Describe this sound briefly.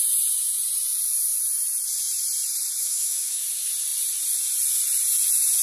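Aluminium pressure cooker whistling: the weight on its vent lifts and steam rushes out in a loud, high-pitched hiss.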